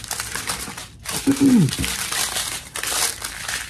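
Thin plastic zip-top bags of diamond painting drills crinkling as a strip of them is handled and a single bag is pulled off it, with a short pause just after a second in.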